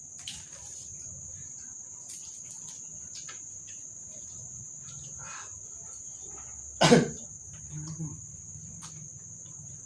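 Steady high-pitched chirring of crickets, with faint small clicks and rustles of eating. A single loud cough about six and a half seconds in.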